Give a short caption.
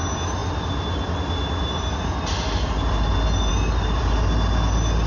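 CSX freight train's diesel locomotive moving slowly past.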